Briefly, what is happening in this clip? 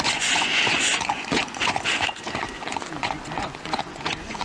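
Shod hooves of a gaited Tennessee Walking Horse clip-clopping on hard road and gravel under a rider, a quick, even run of hoofbeats.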